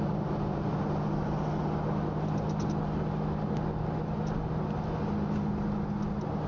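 Dodge Charger Scat Pack's 392 (6.4-litre) HEMI V8 cruising in fifth gear at a constant speed: a steady, even low exhaust drone with road noise, heard from inside the car.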